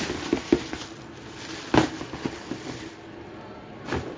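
Thin plastic carrier bag rustling and crinkling as it is handled, with a few sharp knocks, the loudest about two seconds in, over a faint steady hum.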